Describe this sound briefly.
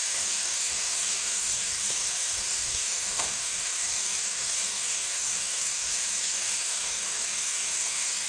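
Ghee-based tomato masala sizzling steadily in a wok with a load of freshly added soaked moong dal.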